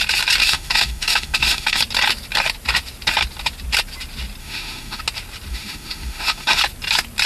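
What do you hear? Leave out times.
Deck of tarot cards being shuffled by hand.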